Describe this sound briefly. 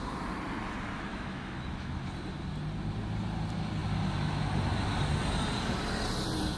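Street traffic: buses and cars driving past, with a continuous engine rumble and road noise that swells and fades as vehicles pass. The sound changes abruptly a few times where takes are cut together.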